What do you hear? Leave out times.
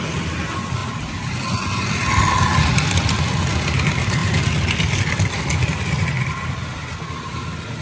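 Model railway diesel locomotive hauling freight wagons along the track.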